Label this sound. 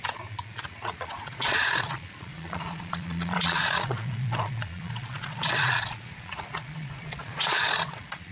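servo motor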